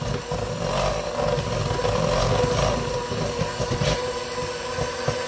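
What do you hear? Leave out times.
Handheld electric mixer running steadily with a constant whine, its beaters churning a thick mix of softened mascarpone and cream cheese in a stainless steel bowl, with occasional light clicks.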